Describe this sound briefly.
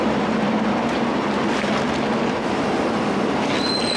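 Working restaurant kitchen: a steady rush of noise with scattered clinks and knocks of dishes and utensils, and a couple of brief squeaks.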